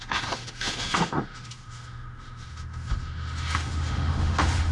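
Sheets of paper being handled and stacked: several soft rustles and light taps, with one sharp tap near the end. A low steady hum comes up in the second half.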